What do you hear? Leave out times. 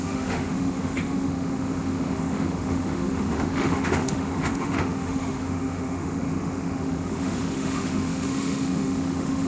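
Hyundai crawler excavator's diesel engine running steadily under load as it digs into a hillside. Scattered knocks and clatters come as the bucket cuts into earth and stones, and soil falls.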